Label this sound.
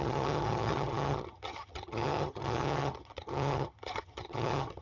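sewing machine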